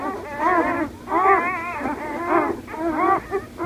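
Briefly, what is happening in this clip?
Newborn Great Dane puppies squealing and whimpering, several at once, in a steady stream of short cries that waver up and down in pitch.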